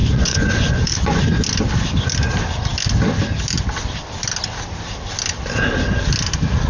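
Hand ratchet clicking in short, irregular runs, about two or three clicks a second, as it drives in the transmission pan bolts.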